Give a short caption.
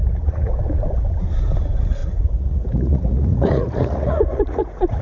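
Wind buffeting the microphone, with water sloshing and splashing against an inflatable float tube.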